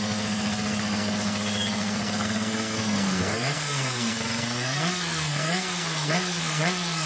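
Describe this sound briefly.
Two-stroke underbone motorcycle engine idling steadily.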